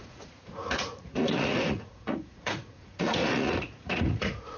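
A series of short scrapes and sharp knocks from hand tools and the metal TV wall-bracket plate being handled.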